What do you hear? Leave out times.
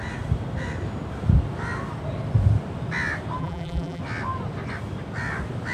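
A flock of crows cawing, many short harsh calls repeating and overlapping.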